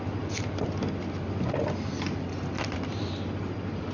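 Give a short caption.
Workshop ambience: a steady low hum with scattered light metallic clicks and knocks from tools and fan-motor parts being handled on the workbench.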